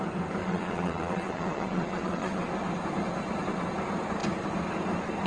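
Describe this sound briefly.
Tuda Hysan Myler 20" x 80" engine lathe running steadily with an empty chuck, its 10 HP motor and headstock gearing giving a steady hum. A few faint clicks come late on.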